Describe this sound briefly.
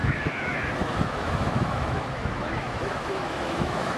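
Shallow surf washing at the shoreline with wind buffeting the microphone, under the distant, indistinct voices of people in the water.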